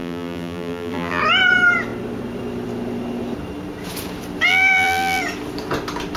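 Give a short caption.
Domestic cat meowing loudly and insistently.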